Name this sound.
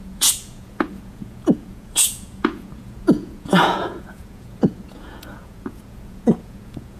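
breathing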